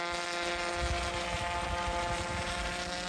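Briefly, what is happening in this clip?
Electric brushless motor and belt-driven three-blade propeller of a quarter-scale Gallaudet Scout radio-controlled seaplane whining.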